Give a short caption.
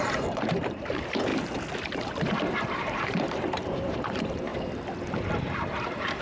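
Choppy water slapping against the hull of a small aluminum boat, with irregular knocks and wind on the microphone.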